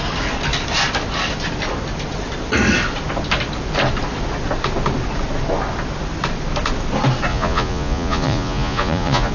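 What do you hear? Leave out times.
Small plastic clicks and knocks from a ThinkPad X230 laptop's display assembly and chassis being handled and fitted together.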